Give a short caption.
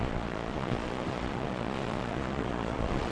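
Whitewater river rapids rushing steadily, with wind buffeting the microphone.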